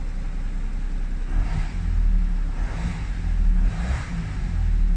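Audi S7 engine idling steadily, heard from inside the cabin: its plain idle sound.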